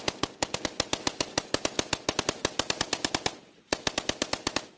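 K-57 light machine gun firing on full auto at about ten shots a second: a long burst of about three and a half seconds, a brief pause, then a shorter burst of about one second.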